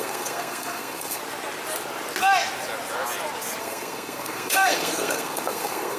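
Two sharp cracks of karate strikes about two and a half seconds apart, each with a short loud kiai shout, as a partner holds up a board to be struck.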